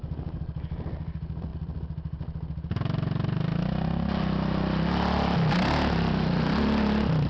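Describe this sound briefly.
An ATV engine is first heard running at a distance with a steady pulse.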